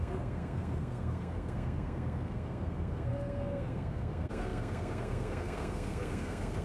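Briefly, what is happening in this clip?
Steady rumble of a moving riverboat: engine and churning water mixed with wind on the microphone.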